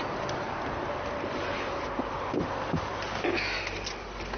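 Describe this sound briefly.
Scattered clicks, knocks and rattles of handling as a car's driver door is opened and someone climbs into the seat, over a steady outdoor background hiss.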